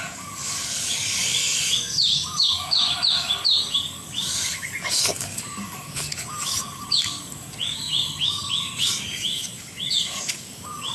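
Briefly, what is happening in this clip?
Wild birds singing, with repeated quick runs of short, high chirps.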